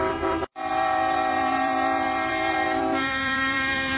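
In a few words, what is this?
air horn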